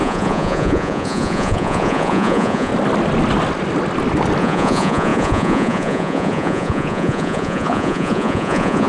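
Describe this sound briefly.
Steady rush of fast-flowing creek water, with a few small knocks scattered through it.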